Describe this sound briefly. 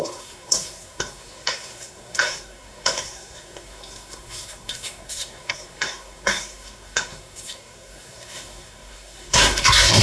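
Wooden spatula knocking and scraping against a stainless steel mixing bowl as a minced meat and cabbage mixture is scooped out into a glass baking dish: a string of short, irregular knocks and scrapes.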